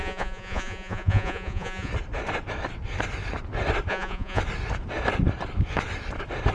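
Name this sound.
footsteps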